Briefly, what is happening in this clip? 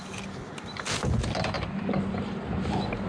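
Handling noise of fishing gear on a small boat while a fish is played: scattered clicks and rattles from the rod, reel and landing net.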